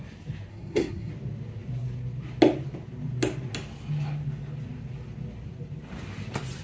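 A few sharp plastic knocks and clicks from handling a Honeywell warm mist humidifier and pressing the mode button on its front, the loudest about two seconds in, over a low steady hum.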